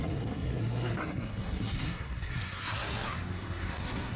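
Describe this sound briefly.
Wind buffeting the microphone of a helmet-mounted action camera as a skier glides over packed snow.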